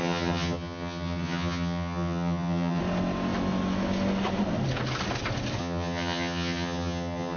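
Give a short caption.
Volvo 242 rally car heard from inside the cabin, driven hard on a gravel stage: the engine revs rise and fall again and again through gear changes, while gravel crunches and stones clatter against the underbody.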